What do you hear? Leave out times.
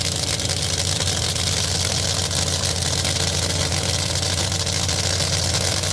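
Funny car drag racing engines idling loudly and steadily at the starting line.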